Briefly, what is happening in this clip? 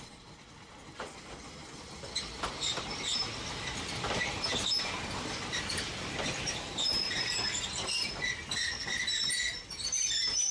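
Fukui Railway Nanetsu Line electric train pulling into a station. The wheels clatter over the rail joints, growing louder as it nears, and the wheels squeal shrilly as it slows.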